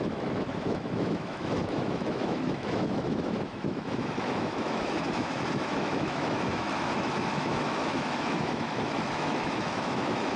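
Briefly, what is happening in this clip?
Tractor-drawn Grimme potato harvester working in the field: a steady, dense mechanical noise from the machine and its conveyors as potatoes are elevated into a trailer alongside.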